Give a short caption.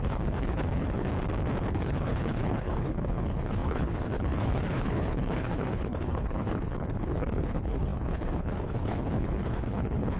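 Smart Roadster driving at speed: heavy, steady wind noise on the microphone over the car's engine and road noise.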